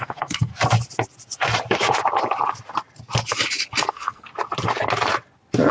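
A large crinkly craft mat being slid across the table and under sheets of paper, rustling and scraping irregularly with brief pauses.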